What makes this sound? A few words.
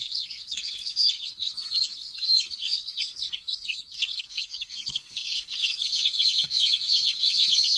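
chicks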